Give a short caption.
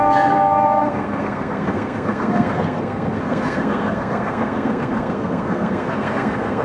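Train running at speed with a steady rumble of wheels on rail, while the hauling WDM3A diesel locomotive's multi-tone air horn sounds two pairs of blasts.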